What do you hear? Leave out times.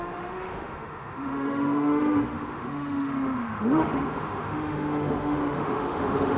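Porsche 997.1 GT3 RS's Mezger flat-six, its center muffler deleted, pulling hard with the revs rising and stepping between gears.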